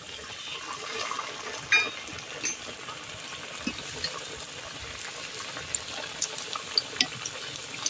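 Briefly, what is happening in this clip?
Bird-shaped flour-dough snacks deep-frying in hot oil in a karahi.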